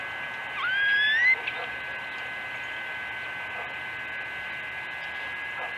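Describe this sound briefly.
Steady electrical hum from a webcam's audio, with two short bird calls over it.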